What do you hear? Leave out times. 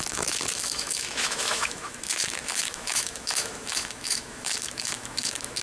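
Cloth rustling and handling noise right at the camera microphone.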